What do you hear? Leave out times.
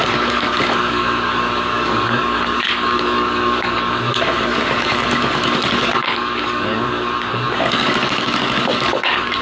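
Industrial single-needle sewing machine stitching bias tape onto the edge of a clear plastic bottle sheet. It runs in stretches that stop and start, with a steady motor hum under rapid needle ticking and a few sharp clicks.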